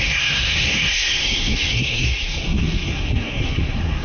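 Outdoor ambience on a walk: a steady high hiss, with soft low thuds about twice a second in the second half, fading somewhat near the end.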